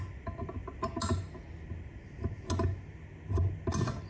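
Metal parts clicking and tapping as a high-low selector fork and its shaft are fitted into an aluminium Land Rover LT230 transfer case: about half a dozen sharp clicks, the loudest near the end.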